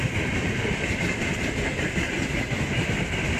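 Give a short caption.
Freight train of tank cars and boxcars rolling steadily past at close range: a continuous rumble and clatter of wagon wheels on the rails, with a steady high ringing tone above it.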